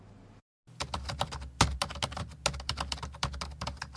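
Typing on a computer keyboard: a fast, irregular run of key clicks starting about a second in.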